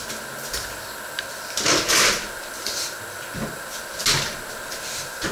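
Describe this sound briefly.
Kitchen handling sounds: a handful of separate knocks and clunks such as a cabinet being opened and closed.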